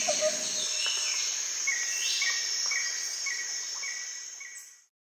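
Nature ambience bed: a steady insect trill, like crickets, with short repeated chirping calls and a few gliding bird-like calls over it. It fades away about four and a half seconds in.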